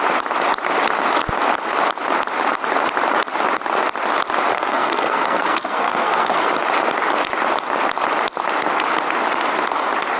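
Large audience and officials on stage giving sustained applause, a dense mass of hand claps in a large hall, going on for the whole stretch.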